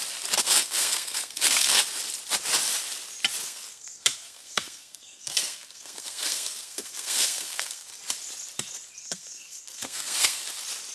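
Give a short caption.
Rustling, crunching and snapping of dry plant material, with many sharp knocks and cracks in quick succession and louder rustling stretches in places.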